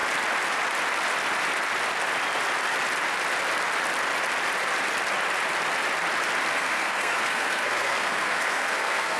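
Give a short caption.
A large concert-hall audience applauding, a dense, steady wash of many hands clapping that neither swells nor fades.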